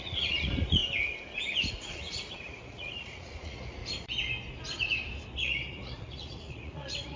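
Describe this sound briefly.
Outdoor ambience of songbirds chirping and singing in many short, varied phrases, broken by bouts of low rumble.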